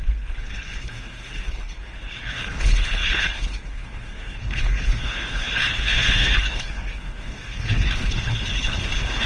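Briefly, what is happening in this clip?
Mountain bike riding fast down a rough trail, heard from a helmet-mounted camera.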